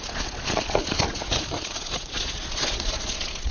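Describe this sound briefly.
Plastic wrapping being pulled off and crumpled from a mobility scooter seat: a long run of irregular crinkling and crackling.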